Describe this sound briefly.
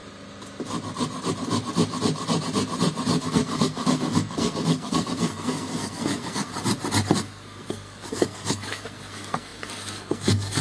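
Hand food preparation with kitchen utensils.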